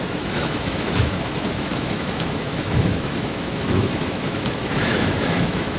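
A steady rushing hiss with a few faint, brief soft sounds in it: the background noise of the sanctuary recording, heard on its own in a pause between talk.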